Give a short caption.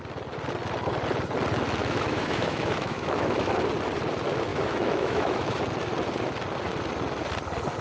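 Vehicle driving along a rough dirt track: a steady mix of engine and tyre noise with wind buffeting the microphone.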